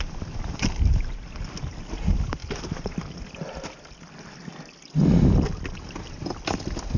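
Wind buffeting the microphone in irregular gusts over a steady rushing hiss, with scattered short knocks and clicks.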